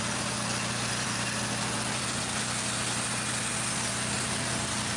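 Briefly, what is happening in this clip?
An engine running steadily under a constant hiss from a blasting nozzle working on the bridge's stonework.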